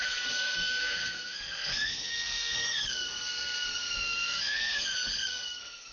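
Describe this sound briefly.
Flex-shaft rotary tool spinning a small polishing wheel against a cow-bone pendant: a high whine that rises as the motor gets up to speed, dips in pitch each time the wheel is pressed into the bone and picks back up when the pressure eases.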